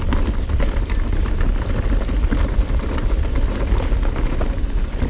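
Mountain bike descending a dirt singletrack at speed: the tyres run over the dirt with a continuous deep rumble, while the bike clatters and rattles over roots and stones in a rapid, irregular stream of clicks.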